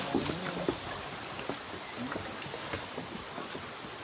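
Insects droning steadily in the undergrowth, one unbroken high-pitched buzz, with a few faint knocks of footsteps near the start.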